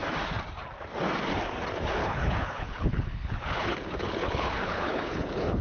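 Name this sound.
wind noise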